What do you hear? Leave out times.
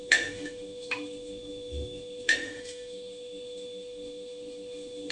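Metal spoon clinking against a terracotta bowl and a metal baking tray as sauce is stirred and spooned over the food.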